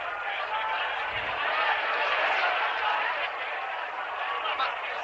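Steady murmur of many voices talking at once, a crowd's chatter with no single clear speaker.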